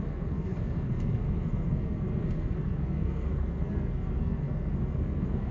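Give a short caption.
Truck engine and road noise heard from inside the cab while driving slowly: a steady low rumble.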